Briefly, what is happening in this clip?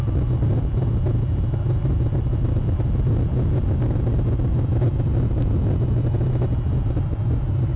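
Wind blowing across an outdoor camera microphone.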